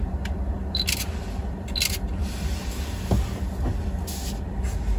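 Low steady rumble of a car driving slowly, heard from inside the cabin, with a few short sharp clicks about one and two seconds in.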